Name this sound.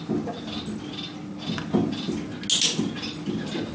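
gerbil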